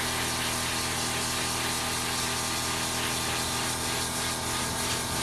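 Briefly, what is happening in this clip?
High-pressure water jet from a trigger spray gun hitting the aluminium fins of an air conditioner's indoor unit, a steady loud hiss, as the tar-stained coil is washed.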